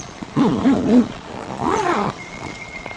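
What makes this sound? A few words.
songbird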